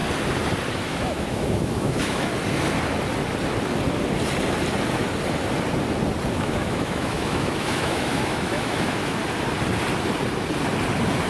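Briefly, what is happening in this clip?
Small sea waves breaking and washing up a sandy shore in a steady surf wash, with strong wind buffeting the microphone.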